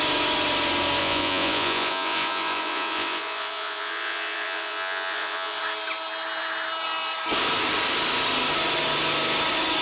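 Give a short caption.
Ryobi One+ brushless hammer drill running continuously under load, its bit grinding into a concrete block, with a steady motor whine.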